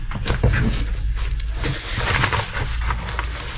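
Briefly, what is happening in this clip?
Hands rubbing and handling a paper template taped with masking tape on a wooden workbench top.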